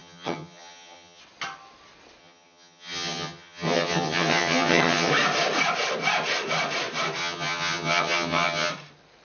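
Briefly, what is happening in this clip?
A hand saw cutting through a wooden board in quick, even back-and-forth strokes.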